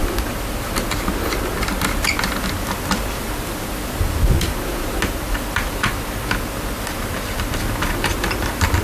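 Small scattered clicks and taps of a screwdriver working a small screw out of a Xiaomi Mi Drone 4K remote controller, with the opened plastic case being handled. A soft thump about halfway through, over a steady low hum.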